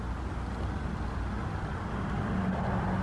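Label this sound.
background noise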